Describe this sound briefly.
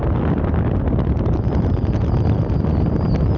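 Car driving along a city street, heard from inside the cabin: steady engine, tyre and wind noise.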